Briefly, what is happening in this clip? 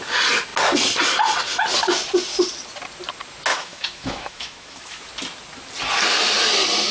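A man eating with a fork from a metal bowl: sharp clicks of the fork on the bowl, a few short 'mm' moans of enjoyment, and breathing.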